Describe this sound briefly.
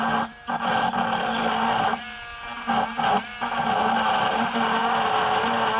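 Dremel rotary tool cutting through a metal greenhouse frame tube: a loud, high whine with grinding. It stops and starts several times, used in place of a hacksaw whose blade is too dull.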